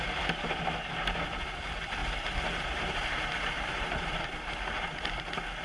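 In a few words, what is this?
sled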